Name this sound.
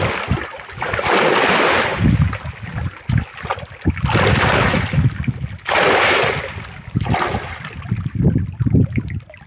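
fish splashing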